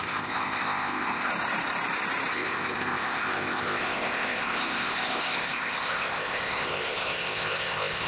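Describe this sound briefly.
Benassi walk-behind tiller's Minarelli engine running under load as its tines cultivate soil between bean rows.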